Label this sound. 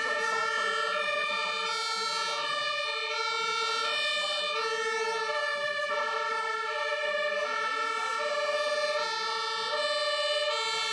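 siren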